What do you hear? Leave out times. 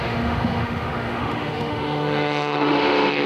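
Percival EP.9 single-engine propeller aircraft, with a Lycoming flat-six piston engine, flying display passes.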